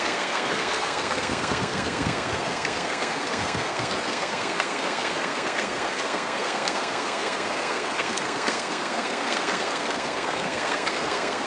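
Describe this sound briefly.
Steady rush of a river running full after heavy rain.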